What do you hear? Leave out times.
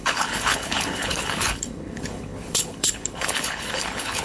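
Hand-cranked burr coffee grinder grinding beans at a fine setting.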